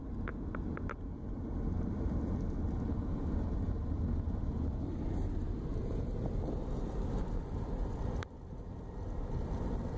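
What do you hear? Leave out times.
Steady low road and engine rumble of a moving car, heard from inside the cabin.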